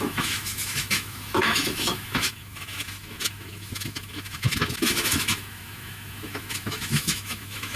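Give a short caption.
Woodworking in a workshop.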